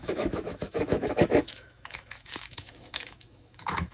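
Hand rubbing and pressing a sheet of specialty paper down onto a glued card panel: a dry, scratchy rubbing for about the first second and a half, then lighter paper rustles and small taps.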